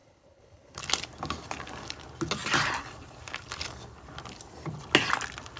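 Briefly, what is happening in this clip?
Clicks, scrapes and crunchy rustling from food and a utensil being handled at a cooking pot.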